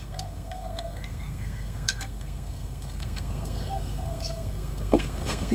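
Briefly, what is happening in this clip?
A 17 mm spanner working the high-pressure fuel line nut on a diesel injector.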